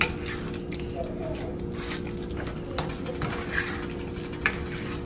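Boiled potatoes with heavy cream being mashed by hand with a utensil: soft wet squishing with irregular clicks and taps of the utensil, about a handful over a few seconds.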